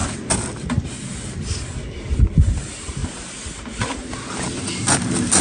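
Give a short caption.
Light handling noises from cloths being rubbed over the wooden staves of a hot tub.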